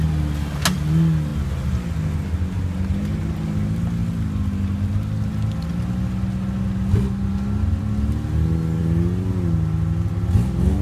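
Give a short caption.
Off-road 4x4 engines revving up and down as they crawl through deep mud, the pitch rising and falling again and again.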